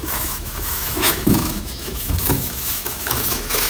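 Cardboard box flaps being handled and plastic packaging rustling as hands reach into the box, in irregular rustles and scrapes that are sharpest about one and a half seconds in.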